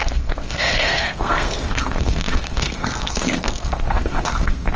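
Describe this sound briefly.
Close-miked eating sounds: chewing with many small wet mouth clicks, together with the sound of a hand mixing rice pulao into curry gravy on a plastic sheet.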